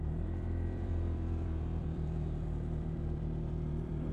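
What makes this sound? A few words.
ATV engine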